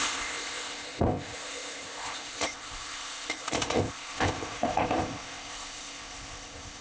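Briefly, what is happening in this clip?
Liquid sizzling hard in a hot frying pan as the steak drippings are deglazed for a jus.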